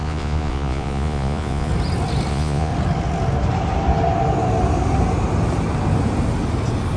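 Street traffic: a steady low rumble with a vehicle passing by, its faint whine swelling and fading in the middle, and a single sharp click near the end.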